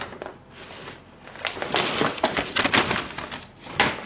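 Large glossy paper poster rustling and crinkling as it is handled and folded, a dense run of crisp rustles starting about one and a half seconds in.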